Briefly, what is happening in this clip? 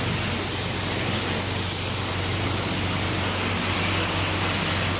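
High-pressure car-wash wand spraying soapy water onto a car's body: a steady hiss of spray with a low, even hum underneath.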